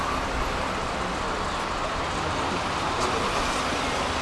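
Steady city street traffic noise: a continuous rumble and hiss of passing road vehicles, with no single vehicle standing out.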